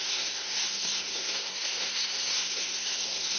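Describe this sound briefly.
Chopped capsicum and onion sizzling in hot oil in a steel kadhai, with a steady hiss. A steel spatula scrapes and stirs the vegetables against the pan now and then.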